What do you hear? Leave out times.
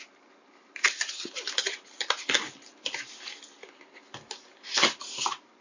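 A cardboard eyeglasses box and its white paper wrapping being handled and unwrapped: scattered taps, scrapes and paper rustles.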